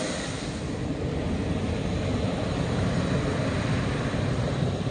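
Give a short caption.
EU07 electric locomotive running light past at close range.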